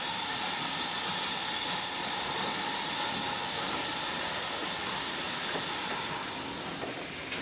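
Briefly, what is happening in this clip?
GWR Collett 2251-class 0-6-0 steam locomotive hauling coaches, with a loud, steady hiss of escaping steam over the rolling of the train.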